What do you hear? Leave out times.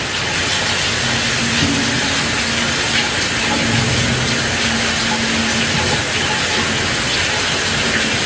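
Water running steadily from a kitchen mixer tap into a stainless steel sink and over a hand held under the stream.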